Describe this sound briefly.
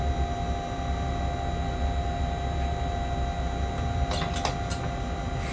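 Freight train heard from inside the locomotive cab while running: a steady low rumble with a constant hum and a few sharp clicks.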